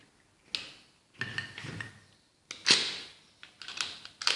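Metal starter-motor parts and a screwdriver being handled, knocking and clinking against each other and the table, with a short scrape about one and a half seconds in and the sharpest knock about three seconds in.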